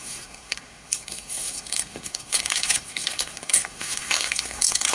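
Thin plastic pocket sheet and a paper strip crinkling and crackling as they are handled, a run of sharp crackles that gets busier about halfway through.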